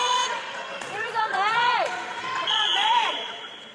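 Girls' voices shouting and cheering in high-pitched, arching calls, several in a row, as volleyball players rally together between points. A steady high tone joins about three seconds in.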